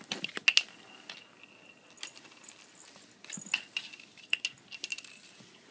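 A bottle cap batted and skittering across a hardwood floor: scattered light clicks and clatters at irregular moments.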